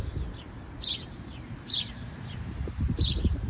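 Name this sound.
songbird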